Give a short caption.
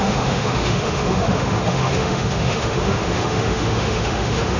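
A fishing boat's outboard motor running steadily at trolling speed, with water washing along the hull.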